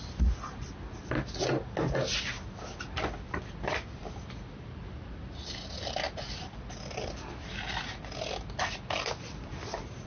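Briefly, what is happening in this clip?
Scissors cutting paper in irregular runs of snips, with paper rustling and handling between cuts and a couple of short pauses.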